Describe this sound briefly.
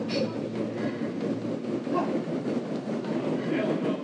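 Stepmill's revolving stairs running under a climber's quick steps: a steady mechanical rumble with light knocks from the footfalls.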